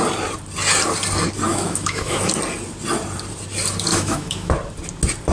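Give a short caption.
Wooden spatula stirring flour into a wet milk-and-yeast mixture in a bowl, mixing bread dough: irregular scraping and wet swishing.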